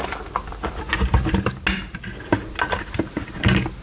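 Sharp plastic clicks and taps as a cheap analog multimeter's plastic case is handled and its clear meter cover unclipped. The loudest clicks come about two seconds in and again near the end.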